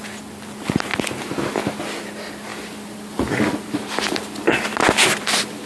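Scattered taps, knocks and scuffles of small puppies playing on a carpet and rug, mixed with handling noise, over a faint steady hum. A few clicks come about half a second in, then a busier run of knocks and rustling with the sharpest knock about four and a half seconds in.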